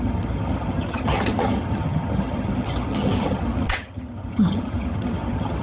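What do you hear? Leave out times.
King crab legs being snapped and cracked apart by hand.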